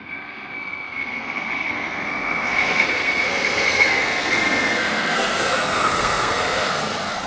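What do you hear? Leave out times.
Aircraft passing by.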